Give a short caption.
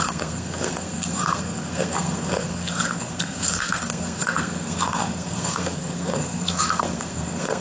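A person eating a burger and french fries: irregular bites and chewing, with many small crunching clicks scattered throughout.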